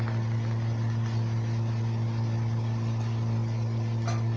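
A steady low hum with a faint click near the end.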